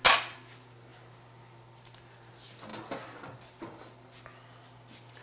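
Two sharp metallic clacks about a third of a second apart as a deep fryer's metal lid is set down on a stone countertop. A faint steady hum and a few soft knocks follow.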